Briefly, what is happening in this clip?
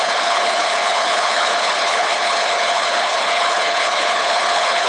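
Mini electric hot-air popcorn machine running, its blower fan giving a steady whir with a constant humming tone. The kernels are still heating and have not begun to pop.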